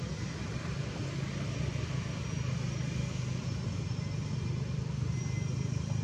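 A steady low rumble, like a motor running, holds without a break; faint high thin tones creep in during the second half.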